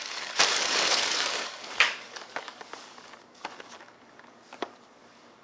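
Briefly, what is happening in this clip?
Hands handling and setting down cardboard toy boxes.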